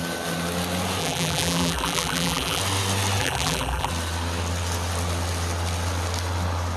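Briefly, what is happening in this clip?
Hart 40-volt brushless 20-inch cordless push mower running as it is pushed through grass. A steady electric-motor hum with the spinning blade's rush of air, easing briefly a couple of times.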